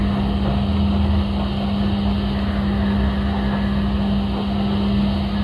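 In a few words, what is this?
hum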